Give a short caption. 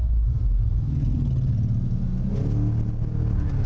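Subaru 2.5-litre SOHC flat-four in a VW Vanagon accelerating hard from a standstill, heard from inside the cab. Its pitch climbs through each gear and drops at each upshift.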